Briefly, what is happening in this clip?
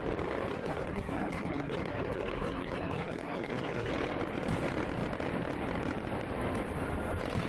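Fireworks display: a dense, steady run of crackling and popping from aerial shells, with no single bang standing out.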